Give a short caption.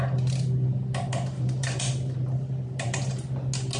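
Click-type torque wrench ratcheting and clicking as slant six cylinder head bolts are tightened one after another to torque, over a steady low hum.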